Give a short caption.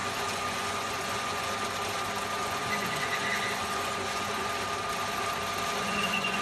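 Old Hahn & Kolb metal lathe running, its motor and gearing giving a steady mechanical whine, with a couple of sharp clicks along the way.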